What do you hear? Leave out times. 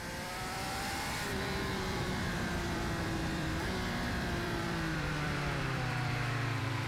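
Triumph Speed Triple 1200 RR's inline three-cylinder engine under way on the road.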